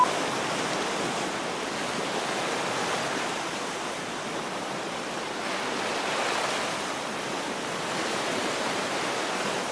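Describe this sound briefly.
Steady rushing noise, swelling and easing slowly.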